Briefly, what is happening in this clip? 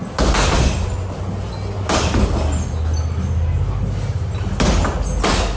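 Boxing gloves striking punching bags: irregular thuds and slaps, sometimes two or three in quick succession.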